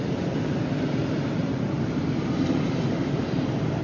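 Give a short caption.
Steady hum of a vehicle engine running, with no distinct events in it.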